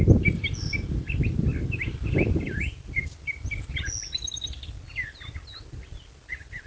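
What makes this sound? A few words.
bird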